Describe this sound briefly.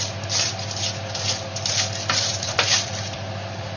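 Wooden spatula scraping and knocking oven-roasted potato cubes across a foil-lined baking tray: scattered soft scrapes and clicks.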